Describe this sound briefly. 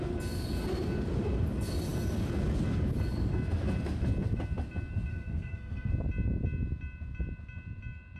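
Freight train rolling past close by: the steady, loud rumble and rattle of the cars' wheels on the rails.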